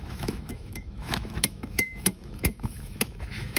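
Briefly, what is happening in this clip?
Retractable tape measure being pulled out and laid along a stroller seat.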